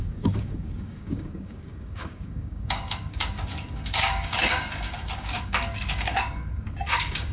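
Metal security gate being unlocked by hand and opened. A few sharp clicks from the lock come first, then a longer spell of metallic clicking and rattling of the bars and latch, and a shorter rattle near the end as the gate swings open.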